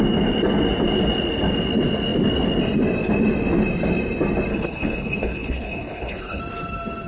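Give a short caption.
R160 subway train pulling into the station and slowing: wheels rumbling and clacking over the rails, with a high whine that keeps jumping between two pitches as it comes in.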